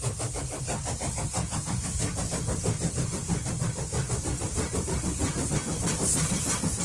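Steam locomotive chuffing at a fast, even beat with hiss and low rumble, cutting off suddenly at the end.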